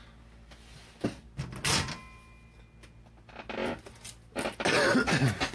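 Scattered clicks and knocks of a trading card in a plastic holder and other cards being handled and set down on a tabletop, the sharpest about one and a half seconds in. A brief muffled voice sound follows about four and a half seconds in.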